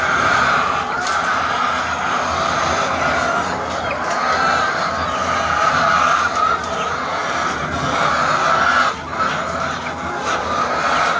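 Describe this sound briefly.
A flock of caged laying hens clucking continuously in a dense chorus, with occasional short clicks and knocks.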